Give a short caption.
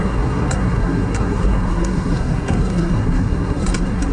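Road and engine noise inside a moving car's cabin: a steady low rumble with scattered light knocks.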